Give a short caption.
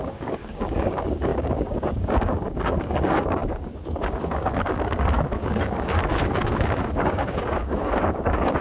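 Strong monsoon storm wind blowing hard across a phone's microphone, a loud low buffeting rumble that rises and falls with the gusts.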